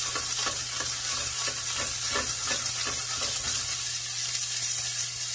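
Green beans sizzling in hot olive oil in a stainless steel sauté pan: a steady hiss. Over it the pan is shaken back and forth on the gas burner grate, a rhythmic scraping clatter of about three strokes a second that stops about two-thirds of the way through.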